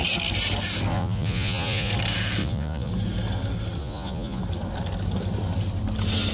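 Electric RC rock crawler driving in short spurts: its motor and gears whir and its tyres scrape on granite, for the first two and a half seconds and again briefly past six seconds.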